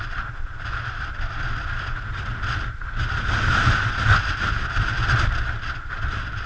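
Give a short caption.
Wind buffeting the microphone of an action camera on a moving road bike: a heavy, uneven low rumble, with a steady higher whir from the riding underneath.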